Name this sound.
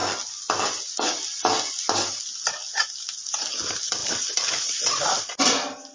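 stir-frying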